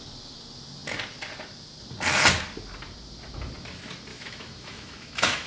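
A sheet of paper being handled and rustled: a few brief swishes, the longest and loudest about halfway through and another near the end.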